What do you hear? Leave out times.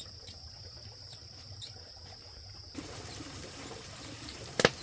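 Insects trilling in a steady high-pitched chorus with scattered ticks.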